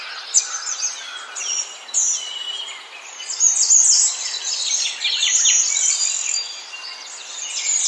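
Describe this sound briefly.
A small songbird sings long runs of fast, high chirps and trills, broken by short pauses.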